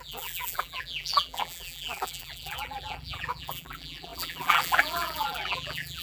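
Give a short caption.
A flock of chickens clucking.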